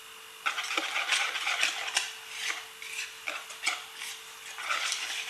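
Wire whisk beating a thin batter in a mixing bowl: quick, irregular swishing and clicking of the wires against the bowl. It starts about half a second in, eases off past the middle and picks up again near the end.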